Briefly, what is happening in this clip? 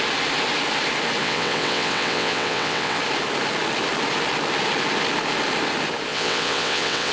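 Vacuum excavation unit running steadily as it jets and sucks out a drain lateral, with an engine hum under the rush of air and water.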